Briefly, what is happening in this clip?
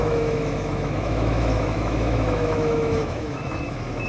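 JCB telehandler's diesel engine working as it loads manure.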